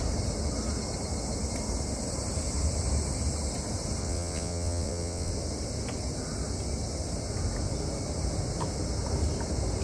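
Insects chirring steadily in a continuous high hiss, over a low rumble.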